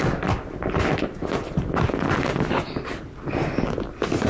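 Clear plastic packaging bag crinkling and crackling as it is grabbed and dragged across a couch, a fast, irregular run of crackles.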